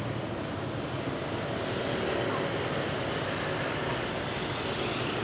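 Steady city street traffic noise: the hum of motor scooters and cars passing.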